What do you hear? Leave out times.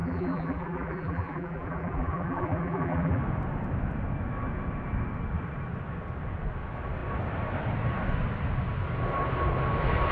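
Airbus A340-600 on final approach with its four Rolls-Royce Trent 556 turbofans at approach power, flying past: a steady jet rumble and rush that grows louder.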